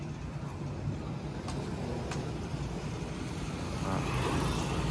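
Street traffic noise with a steady low hum, growing louder from about four seconds in as a motor scooter passes close by.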